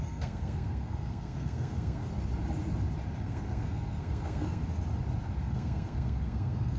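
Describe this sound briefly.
Freight train cars (tank cars and covered hoppers) rolling past.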